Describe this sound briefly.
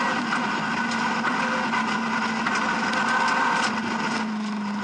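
BMW E36 M3 rally car's straight-six engine running hard during a stage, heard from inside the cabin.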